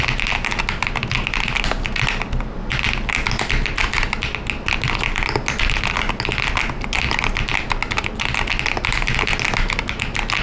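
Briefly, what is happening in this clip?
Fast, continuous typing on a gasket-mounted 40% mechanical keyboard (Epomaker TH40) fitted with Epomaker Wisteria switches: a dense run of key clicks.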